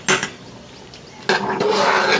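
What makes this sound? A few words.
stirring ladle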